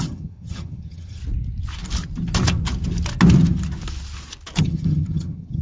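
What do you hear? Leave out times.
Freshly caught fish, tilapia among them, flopping in the bottom of a boat.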